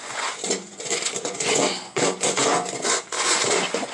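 Household junk being handled and dropped onto a concrete floor: a run of irregular knocks and clatters, the sharpest near the end.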